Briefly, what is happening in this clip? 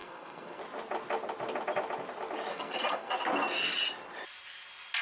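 Metal clinking and scraping of a heating-element socket wrench being fitted and worked on the lower element of an electric water heater.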